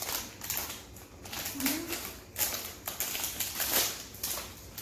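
Crinkly plastic snack bag of Ritz Crisp & Thins rustling and crackling as it is pulled at to open it, in uneven bursts.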